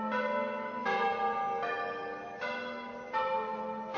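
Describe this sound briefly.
Church bells rung in the Bolognese manner: several bells struck in quick succession at different pitches, each stroke ringing on under the next in a continuous, rhythmic peal.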